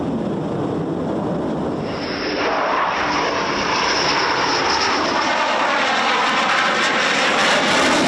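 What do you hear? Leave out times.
F-15E Strike Eagle twin-engine jet noise: a steady distant rumble.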